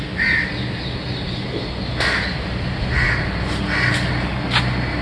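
Crows cawing: short caws repeated about once a second, over a low steady background rumble, with a couple of sharp clicks.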